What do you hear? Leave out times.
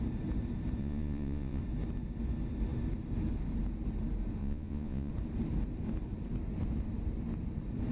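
Airbus A320 landing heard from the passenger cabin: a steady rush of engine and airflow noise.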